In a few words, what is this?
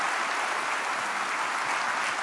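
applause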